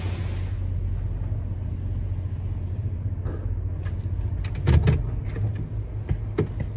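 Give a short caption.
Inside a car's cabin: a steady low hum from the idling car.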